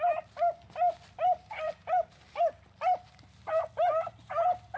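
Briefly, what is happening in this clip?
Beagles giving voice on a rabbit trail.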